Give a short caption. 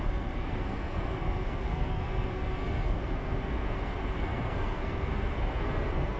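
Lyric Graffiti electric bike cruising at around 30 mph: wind rushing over the microphone and tyre noise, with a steady electric-motor whine.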